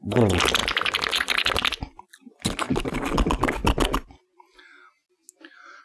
Sound effects > Human sounds and actions
Technically NSFW. A gross series of sounds created to accentuate a joke involving the lips of a vagina's labia flapping very loudly. Could be used for any manner of weird moments, like someone digging their face into a pie or something else that produces wet, motorboating sounds.